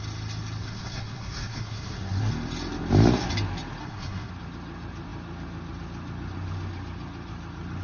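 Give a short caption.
Volvo 240 engine running through a vertical tractor-style exhaust stack with a flap cap.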